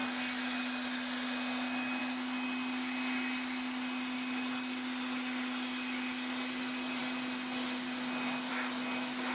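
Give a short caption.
Handheld electric air blower running steadily with a motor whine, blowing dust off a laptop keyboard.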